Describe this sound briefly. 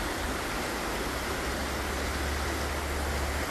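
Steady rush of a rain-swollen stream running in flood.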